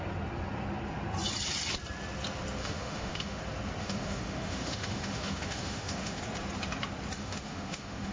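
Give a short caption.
Sliced onions dropped into hot coconut oil in a steel pot.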